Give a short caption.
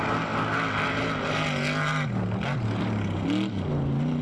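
Formula offroad buggy's engine running hard at steady high revs.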